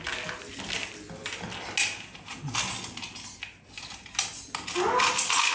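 Sulphur-crested cockatoo picking at and cracking dried corn kernels in its beak: a string of short, sharp clicks and crunches, with kernels knocking on the tabletop.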